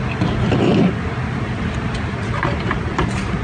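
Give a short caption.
Clicks and clatter of a metal mini-PC chassis and its small parts being handled, over a steady low hum.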